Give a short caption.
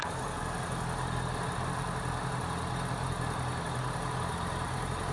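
Steady motor traffic and road noise heard from a bicycle riding on city streets.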